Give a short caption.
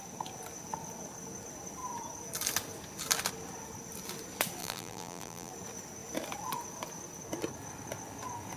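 Woodland ambience: a steady high-pitched insect drone with short chirping calls repeating around it and a few scattered sharp clicks.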